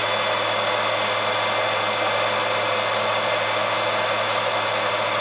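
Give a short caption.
Valve refacing machine grinding the 45-degree face of a Mopar 440 big-block valve, the valve spinning in the chuck against the stone wheel: a steady grinding hiss with a constant whine.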